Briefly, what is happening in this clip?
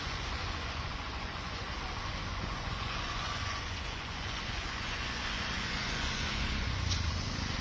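Busy street noise of traffic and an indistinct crowd of voices, with a heavy low rumble.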